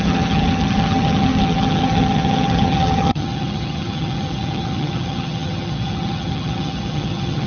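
Steady hum and hiss with a thin whine, from machinery running aboard a parked Airbus A400M, heard inside its cargo hold. The level drops abruptly about three seconds in, then the hum carries on more quietly.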